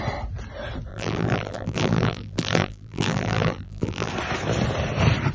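A hand scraping and brushing loose, dry soil away in irregular scratchy swipes, with a few small clicks of grit.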